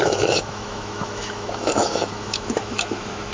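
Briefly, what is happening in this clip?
Cold noodles being slurped from a stainless steel bowl in several short slurps, with many small clicks of wooden chopsticks against the bowl.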